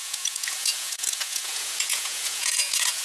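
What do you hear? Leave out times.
Metal engine parts being handled and fitted by hand: a run of clinks, taps and scrapes.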